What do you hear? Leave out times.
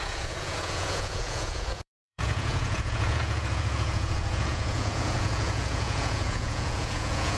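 A steady rushing noise.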